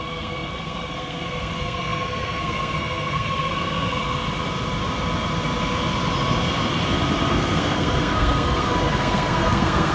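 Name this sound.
electric train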